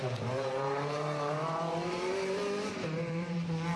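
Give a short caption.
Renault Clio race cars' four-cylinder engines, one car after another, revving hard and falling back over and over as they accelerate and brake between the cones of a slalom.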